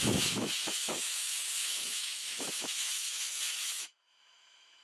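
Compressed-air blow gun hissing steadily as it blows through a lawnmower carburetor's emulsion tube to clear its tiny fuel passages of debris; the blast cuts off suddenly after about four seconds.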